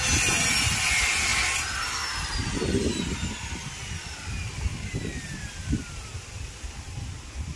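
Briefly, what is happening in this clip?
Handheld electric power tool running in spells: its motor spins up to a high whine and holds.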